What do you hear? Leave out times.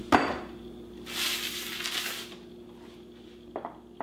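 Kitchen handling sounds: a sharp clank of a metal baking sheet being set down.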